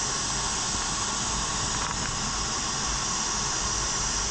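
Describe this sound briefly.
Automotive paint spray gun hissing with compressed air as it sprays, steady for long stretches.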